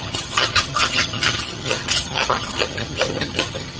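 Close-miked mouth sounds of a man eating chow mein noodles: chewing, with a quick, irregular run of sharp clicks and smacks, over a low steady hum.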